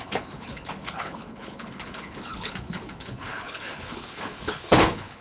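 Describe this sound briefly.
Footsteps and knocks of people walking through a house.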